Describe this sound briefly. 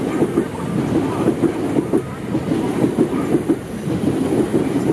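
ITX-Saemaeul electric multiple-unit train passing, its wheels clattering rapidly and steadily over the track.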